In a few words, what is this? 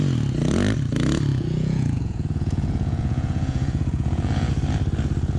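motorcycle engine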